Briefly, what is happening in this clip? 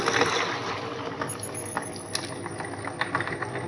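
Meat grinder grinding peanuts: a steady hum under a dense crackle of nuts being crushed.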